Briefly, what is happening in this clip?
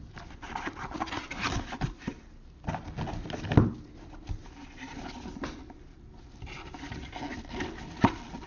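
Gloved hands handling trading cards in hard plastic cases and a shrink-wrapped cardboard card box: irregular clicks and knocks, with stretches of rubbing and rustling in between.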